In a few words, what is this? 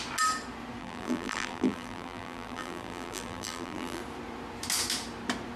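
skate hardware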